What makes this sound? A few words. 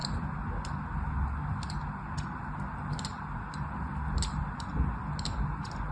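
soap cutting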